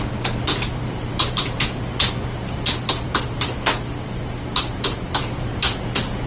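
Computer keyboard being typed on: sharp key clicks in short, uneven runs.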